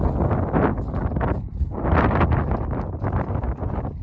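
Wind buffeting the microphone, a loud rough rushing that swells and fades in gusts.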